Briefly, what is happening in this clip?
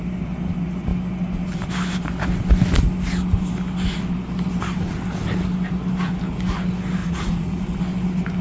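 A window air conditioner hums steadily under scattered rustles and soft knocks from a Scottish terrier tussling with plush toys on a bedspread.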